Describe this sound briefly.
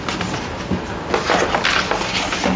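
Hands handling a cardboard box and its contents.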